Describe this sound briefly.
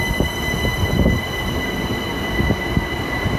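Southern Class 377 Electrostar electric train pulling out and gathering speed.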